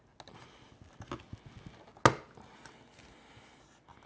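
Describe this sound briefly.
Light clicks, taps and scraping of metal and plastic as slimline pen parts are handled and pressed together in a pen press.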